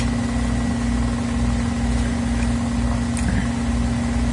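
A steady low background hum, with a sharp click of a metal spoon on the plate just after the start and a fainter click about three seconds later.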